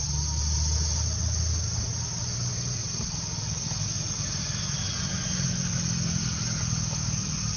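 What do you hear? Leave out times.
Steady outdoor background: a continuous high-pitched hiss over a low rumble.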